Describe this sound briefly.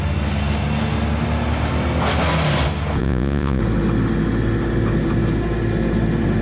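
Wood chipper's engine running under load, with repeated sharp cracks and snaps as a log is fed into the cutters.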